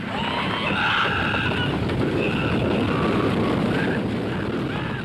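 Roller coaster train running fast along a wooden track: a dense rattling, clattering rumble that swells up at the start and eases off near the end.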